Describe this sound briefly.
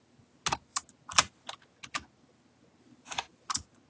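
Computer keyboard keystrokes.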